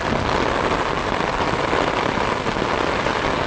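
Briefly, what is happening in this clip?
Steady rain falling on a wet street and pavement, an even hiss with a few faint drop ticks.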